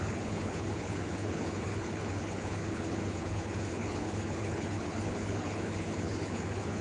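Steady low hum with an even hiss over it, constant background room noise with no change through the pause.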